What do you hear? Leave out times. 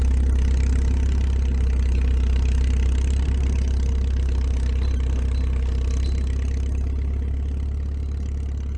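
1940 International Harvester T-9 crawler tractor's engine running steadily as it tows a snow drag. It fades as the crawler moves off.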